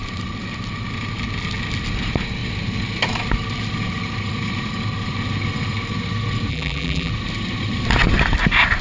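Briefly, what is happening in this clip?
Small jon boat's motor running steadily, a low rumble with a faint steady whine over it. A few sharp knocks cut through.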